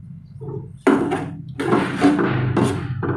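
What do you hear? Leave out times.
Long metal slotted spoon knocking and scraping against a wok as the pan is stirred, a series of clattering knocks.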